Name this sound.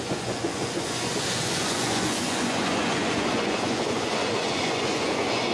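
freight train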